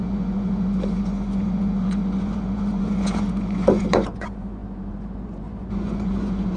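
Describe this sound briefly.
A steady low machine hum, like commercial kitchen equipment running.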